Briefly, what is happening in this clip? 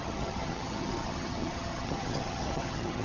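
Steady low hum of aquarium pumps and filtration equipment.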